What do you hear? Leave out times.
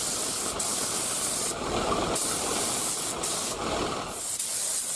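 HVLP spray gun, a 3M Performance Spray Gun with a 1.4 mm tip, hissing steadily as it atomizes single-stage urethane paint. The hiss breaks off briefly several times.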